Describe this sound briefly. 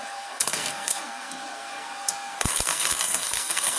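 Flux-core wire welder striking tack welds on steel angle iron and rebar.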